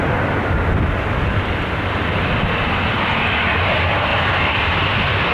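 Airbus A319 airliner's twin jet engines running as it rolls along the runway after landing. A steady jet rumble, with a higher hiss growing stronger over the second half as the aircraft comes closer.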